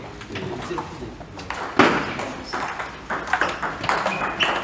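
Table tennis ball clicking off the bats and the table during a doubles rally, with one much louder sharp crack about two seconds in.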